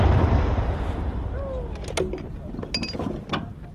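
Rolling echo of an M119 105 mm howitzer shot fading away over the first two seconds, followed by a few faint clicks and knocks.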